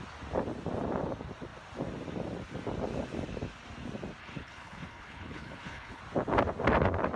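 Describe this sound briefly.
Wind buffeting the microphone in uneven gusts.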